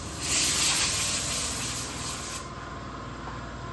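Compressed air hissing from a shop air hose in one steady blast of about two and a half seconds, then cutting off.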